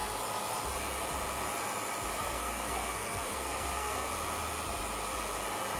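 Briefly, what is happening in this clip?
Handheld electric hair dryer running steadily, blowing over a freshly glued paper napkin to dry it.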